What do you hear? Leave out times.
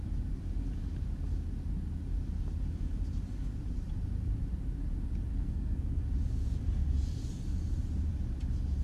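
BMW X5 xDrive50i with its twin-turbo V8 rolling slowly at low speed: a steady low rumble of engine and tyres, heard from inside the cabin.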